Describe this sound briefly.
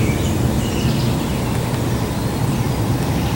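Outdoor background noise.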